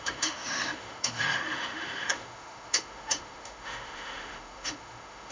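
Light metal-on-metal clicks, about ten at irregular spacing, with a soft scrape about a second in, as an AR-15 gas tube is fed through a free-float handguard and the gas block slid onto the barrel.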